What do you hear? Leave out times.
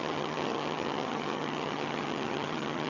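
Sakuradori Line 6000 series subway train moving through an underground station.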